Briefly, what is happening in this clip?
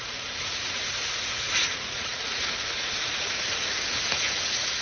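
A hot cast copper cube set down on a block of ice, sizzling as the ice flashes to steam.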